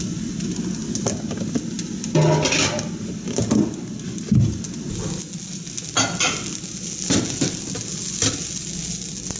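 Fried rice being stirred and turned in a nonstick frying pan, a steady light sizzle with several sharp scrapes and knocks of the utensil against the pan.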